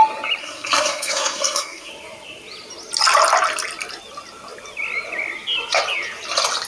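Water poured from a tumbler splashes into a pot of chicken gravy in a few short pours. Near the end a ladle stirs and clinks against the metal pressure cooker pot.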